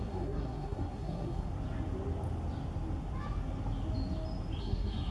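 Outdoor background: a steady low rumble with faint high chirping calls, most of them about three and a half to four and a half seconds in.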